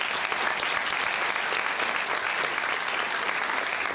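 Large audience applauding, breaking out all at once and holding steady.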